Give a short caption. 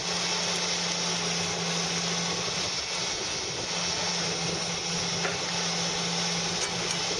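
Fiberpac 370B brash baler at work on a forestry machine: the diesel engine and hydraulics run steadily as the crane feeds brash into the baler. A low hum drops out and comes back several times.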